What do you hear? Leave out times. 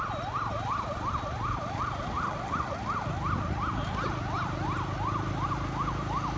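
Emergency vehicle siren yelping.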